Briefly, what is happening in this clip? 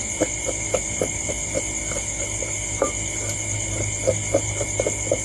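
Wooden pestle pounding in an earthenware mortar.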